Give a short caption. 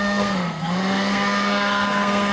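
A motor-driven garden leaf machine running with a steady whine and rush of air.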